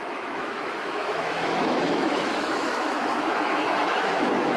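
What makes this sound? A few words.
vehicle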